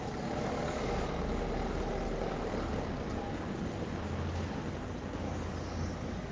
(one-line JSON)
{"title": "Pl. de la Minoterie, Molenbeek-Saint-Jean, Belgique - Rec du matin", "date": "2022-06-30 08:20:00", "description": "Between traffic noise and small birds. A soundscape. Record with : Zoom H8.", "latitude": "50.86", "longitude": "4.34", "altitude": "18", "timezone": "Europe/Brussels"}